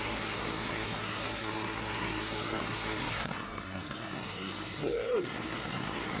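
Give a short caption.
Small single-cylinder 3.5 hp Briggs & Stratton engine on a nitrous-fitted mini bike, running steadily.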